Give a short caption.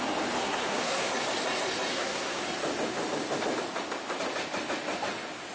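JR Freight EF210 electric locomotive running light as it passes close by, its wheels clicking over the rail joints in a regular rhythm.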